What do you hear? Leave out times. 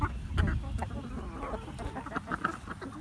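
A flock of chickens clucking and calling, many short calls overlapping, while they feed on scattered grain.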